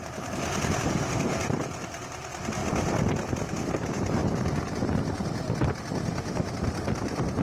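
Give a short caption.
Tractor engine running.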